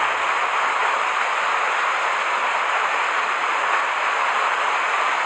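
Small mountain-stream waterfall pouring into a rock pool: a steady, even rush of falling water.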